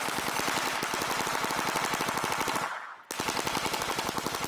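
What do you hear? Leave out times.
Hand-cranked Tippmann Ordnance .22LR Gatling gun firing rapid, continuous strings of shots.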